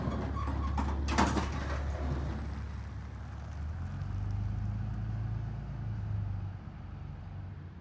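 Pickup truck towing a loaded dump trailer pulling away, its engine running with a steady low hum that slowly fades. A loud clatter comes about a second in, and the engine note changes about three and a half seconds in.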